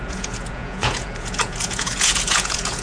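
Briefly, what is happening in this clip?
Trading-card pack wrapper crinkling and tearing as cards are handled.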